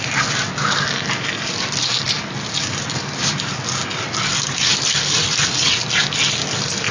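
A bare hand smoothing and patting a mustard-coated raw beef brisket, making irregular soft rubbing and slapping strokes on the meat's surface.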